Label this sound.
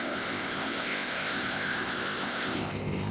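race car engine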